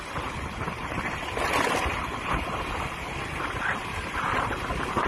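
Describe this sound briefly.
Wind rushing over the microphone of a motor scooter on the move, with the steady noise of the ride and city traffic beneath it.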